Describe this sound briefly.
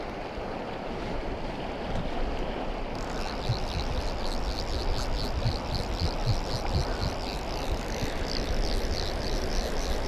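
River water running steadily over rocks, with a low rumble underneath.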